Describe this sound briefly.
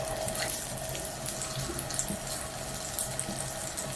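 Boiled, peeled eggs frying in hot oil in a nonstick pan: a steady gentle sizzle with scattered small crackles and a few sharper spits, over a steady low hum.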